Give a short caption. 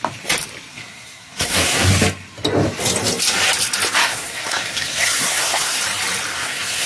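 Tap water running into a metal bowl in a stainless steel sink.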